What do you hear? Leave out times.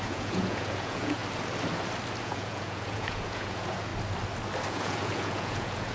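Small waves washing against a rocky shore, with wind on the microphone and a steady low hum underneath.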